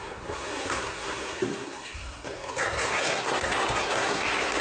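Water splashing in a baptismal pool as a person is dipped under and lifted out. About two and a half seconds in, a congregation breaks into applause, the loudest part.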